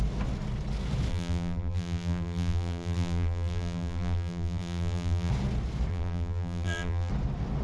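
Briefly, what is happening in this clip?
A car driving on a wet road, heard from inside the cabin: a loud, steady low rumble of engine and tyre noise.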